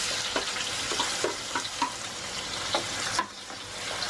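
Chopped tomatoes, onions and garlic sizzling in hot oil in a metal wok while a wooden spatula stirs them, scraping and tapping against the pan.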